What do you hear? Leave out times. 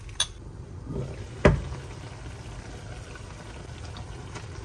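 Food cooking on the stove with a steady low bubbling hiss.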